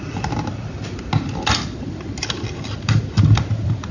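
A handful of irregular light clicks and taps from fingers and a small screwdriver working inside an open MacBook Air around its cooling fan, the sharpest a little under two seconds in.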